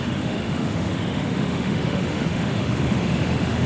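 Steady drone of road traffic from the road beside the lake, with no single vehicle standing out.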